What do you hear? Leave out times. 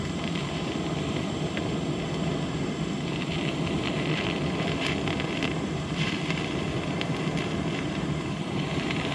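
TIG welding arc from a Yeswelder 200P running at 80 A on 1/8-inch mild steel with a 2.4 mm tungsten: a steady hiss that swells and brightens now and then as 1.6 mm filler rod is fed into the puddle.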